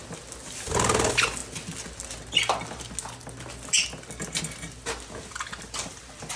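Budgerigars feeding: many small pecks and seed-cracking clicks, with short high chirps. There is a louder rustling flurry about half a second in and a single sharp tap a little past the middle.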